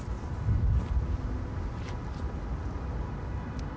Wasteland, Anderlecht, Belgien - Echos in a Wasteland in Anderlecht
Talking to the red-brick walls: Echoes in a wild field with wedding noises in the distance
Anderlecht, Belgium, 15 October 2016, 16:49